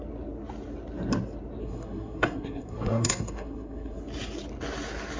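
Small sounds of eating at a table: a few light clicks and knocks, the sharpest about two seconds in, and a soft scratchy rustle near the end, over a steady low hum.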